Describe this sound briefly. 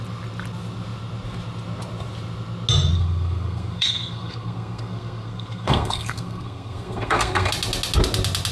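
Kitchen handling sounds: scattered knocks.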